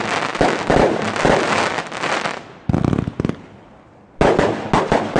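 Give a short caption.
Weco Overpressure 176-shot 20 mm compound firework cake firing.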